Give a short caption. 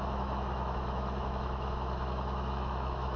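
12-valve Cummins 5.9-litre inline-six turbo diesel exhaust through a 4-inch straight pipe, heard right at the tailpipe while the truck pulls a heavy load.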